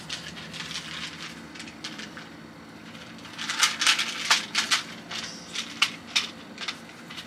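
Plastic blocks of a magnetic shape-shifting fidget cube clicking and snapping against each other as it is twisted and folded. There are scattered light clicks, then a quick flurry of them from about three and a half to six and a half seconds in.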